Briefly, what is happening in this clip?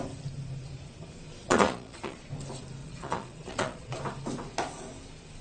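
Wooden spatula stirring and scraping chicken pieces and spices around an aluminium pot.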